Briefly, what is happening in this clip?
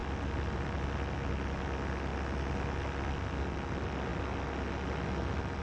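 Paramotor engine and propeller running in flight.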